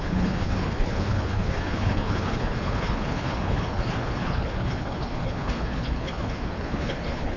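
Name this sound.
traffic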